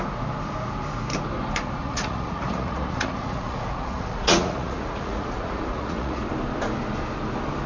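Otis elevator car doors sliding shut over the car's steady hum, with a few light clicks early on and a single solid thump about four and a half seconds in as the door panels meet.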